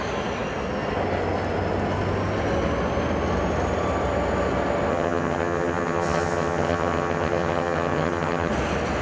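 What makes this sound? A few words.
freight train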